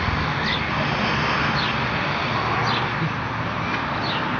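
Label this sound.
truck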